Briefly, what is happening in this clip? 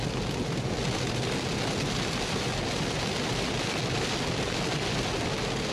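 Steady rain falling on a Tesla's roof and windshield, mixed with tyre hiss on the wet road, heard from inside the cabin of the moving car.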